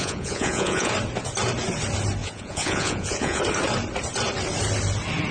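Automatic vertical powder packing machine with auger filler running through its bagging cycle: repeated sharp mechanical clacks and knocks from its moving jaw assembly over a low hum that comes and goes.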